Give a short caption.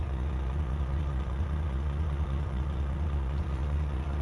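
Volvo FM410 truck's 13-litre six-cylinder diesel idling steadily, first heard beside the cab.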